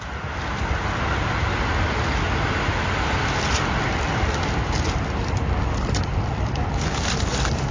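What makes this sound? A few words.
ambient noise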